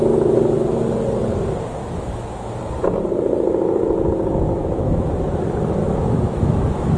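Airbus A319-132's IAE V2500 turbofans at takeoff thrust during the takeoff roll: a steady jet drone with several held tones over a low rumble.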